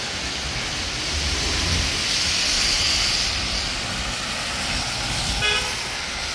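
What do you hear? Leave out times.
City street traffic on wet roads.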